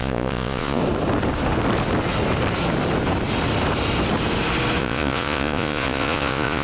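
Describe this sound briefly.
Snowmobile engine heard from the rider's seat.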